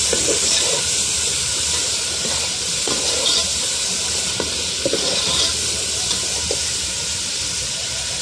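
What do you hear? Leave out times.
Biryani masala of spices, chilli and tomato sizzling in an aluminium pot over a wood fire: a steady hiss that slowly fades.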